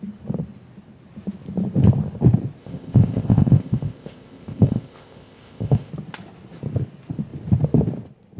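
Handling noise of a handheld microphone being carried and passed to a reporter: a string of irregular dull bumps and knocks on the live mic, with no speech.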